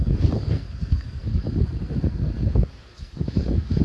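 Wind buffeting a phone's microphone while walking outdoors: an uneven low rumble with irregular thuds, easing briefly about three seconds in.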